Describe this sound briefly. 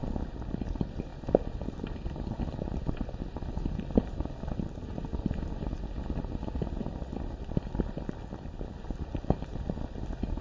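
Thick molten lava bubbling: a steady, dense stream of low pops.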